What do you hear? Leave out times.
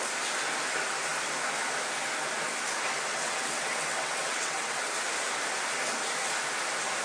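Steady rain falling on a ship's mostly metal balcony and railing, the drops rattling on the metal. A few sharper single drop ticks stand out, over a faint low hum.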